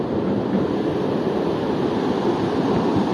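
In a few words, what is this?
river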